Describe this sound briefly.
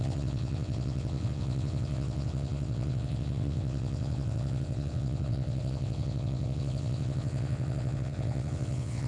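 Old Case loader tractor's engine running steadily at an even speed, heard close from the operator's seat.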